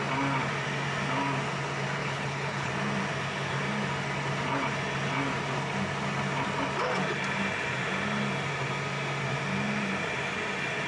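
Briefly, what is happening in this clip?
Desktop FDM 3D printer running a print. Its stepper motors hum in low tones that shift and swell as the head and bed move, over an even whir.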